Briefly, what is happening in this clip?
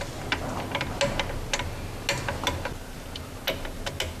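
Irregular metallic clicks and ticks of cap screws being set and turned with a hex-key driver, mounting a NEMA 34 stepper motor onto an aluminium Z-axis plate, with a few low handling knocks.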